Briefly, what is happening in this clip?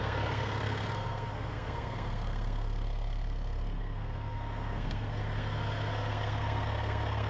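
Heavy semi-truck diesel engine idling steadily, a deep even rumble.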